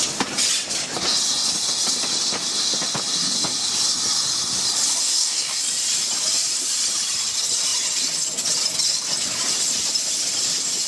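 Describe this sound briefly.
Riding a steam-hauled train: wheels clicking over rail joints under a steady steam hiss and running noise.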